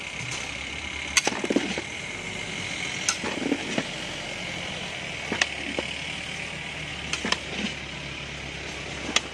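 Metal ladle stirring raw fish pieces and masala in a large aluminium pot, with about ten sharp, irregular clinks of the ladle on the pot and a few wet, dull thuds from the mixing. A steady hiss runs underneath.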